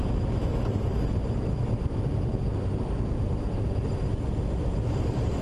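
Steady rush of air flowing around the cockpit and canopy of a Schweizer 2-33A glider in flight, with faint high steady whistles over it and no engine.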